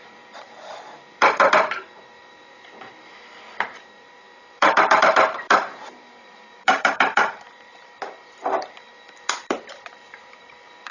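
Several short bursts of quick tapping and knocking: a spoon knocking against a plastic mini-chopper bowl and spice shakers tapped and shaken over it. The bursts come about one and a half seconds in, then around four and a half, six and a half and nine and a half seconds in.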